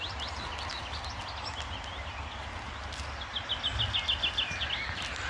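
Small birds singing, with short high chirps and, in the middle, a quick even run of about eight notes a second, over a faint steady background hiss and rumble.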